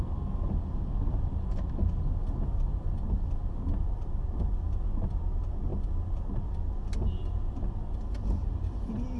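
Car cabin driving noise: a steady low rumble of engine and tyres on a wet road, with a few light clicks.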